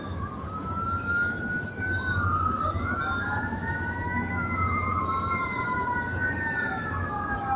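Several faint wailing sirens, their tones slowly rising and falling and overlapping one another, over a low steady rumble.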